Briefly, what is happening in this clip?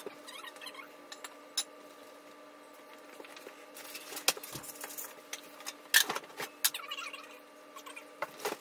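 Cardboard packing being pulled, shifted and scraped inside a log splitter's shipping box: scattered rustles, scrapes and knocks.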